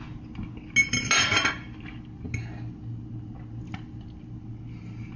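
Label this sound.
cutlery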